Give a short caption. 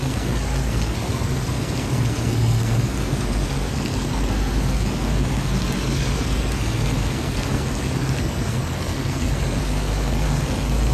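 Heavy rain pouring down steadily onto a city street, a dense, even hiss, with a low rumble underneath that swells and fades.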